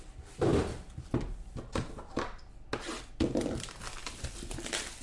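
Hands handling and opening a cardboard trading-card box: scattered rustles, scrapes and light taps of packaging.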